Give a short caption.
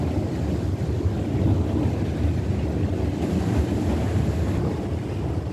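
Steady rumble of a sightseeing boat under way: engine drone and water rushing past the hull, with wind buffeting the microphone.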